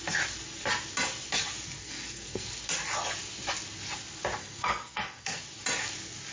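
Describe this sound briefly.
Wooden spatula scraping and knocking irregularly against a non-stick kadai as boiled potato pieces in onion-spice masala are stirred and broken up, over a steady sizzle of frying.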